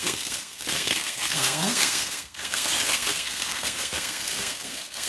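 Aluminium foil and paper-towel wrapping crinkling and rustling steadily as a parcel is unwrapped by hand.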